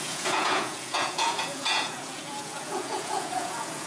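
Cold tap water spraying onto chopped monkfish pieces in a plastic basket in a metal sink, a steady hiss. A few louder, sharp splashes come in the first two seconds as the gloved hands work in the stream.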